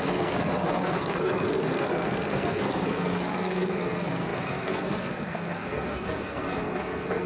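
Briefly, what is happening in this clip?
Märklin H0 model railcar running on metal three-rail track: a steady motor hum with the rattle of wheels on the rails.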